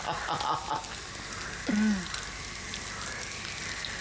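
Bacon and eggs sizzling on a gas-fired griddle plate, a steady faint crackle. The tail of a laugh dies out in the first second, and a brief low voiced sound comes about two seconds in.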